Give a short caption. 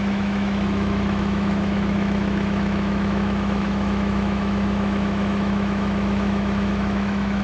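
John Deere 4066R compact tractor's diesel engine running steadily.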